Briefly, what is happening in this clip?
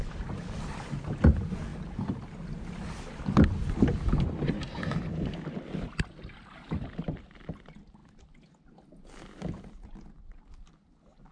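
Wind on the microphone and water against a kayak hull.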